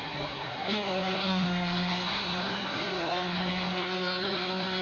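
A concrete pump truck's engine holds a steady pitched hum, coming in suddenly about a second in, over the rough scraping noise of wet concrete being shovelled and raked.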